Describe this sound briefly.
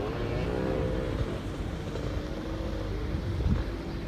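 Distant dirt-bike engines revving.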